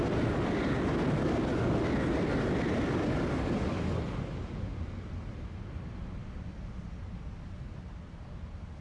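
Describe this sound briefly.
Shinkansen bullet train passing at high speed.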